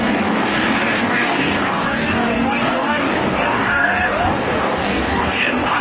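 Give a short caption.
A pack of IMCA Hobby Stock cars running on a dirt oval, their V8 engines rising and falling in pitch as they pass through the turns, with crowd voices close by.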